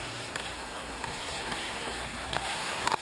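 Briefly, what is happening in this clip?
Ice hockey skate blades carving and scraping the ice, with wind rushing over a player-worn microphone as he skates.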